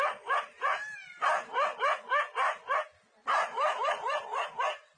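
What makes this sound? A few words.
dog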